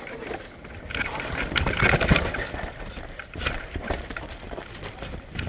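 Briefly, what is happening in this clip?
Mountain bike descending a rough forest trail: tyres rumbling and knocking over rocks, roots and wooden boardwalk slats, with the bike's chain and frame rattling in quick irregular clatters.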